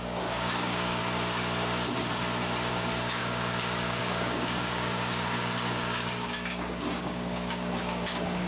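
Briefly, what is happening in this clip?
Automated rotary indexing assembly machine running.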